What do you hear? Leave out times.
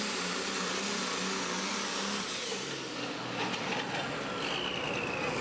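Pro Stock pulling tractor's diesel engine running hard under full load as it drags the sled, its pitch wavering.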